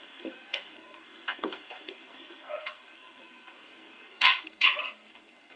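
Wooden spoon stirring a thick gelatin mixture in a metal pot, knocking and scraping against the pot in scattered short taps. Two louder sharp sounds come close together about four and a half seconds in.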